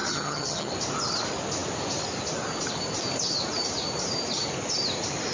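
Cicada calling in a fast, even series of high pulses, about three a second, with a few faint lower calls mixed in.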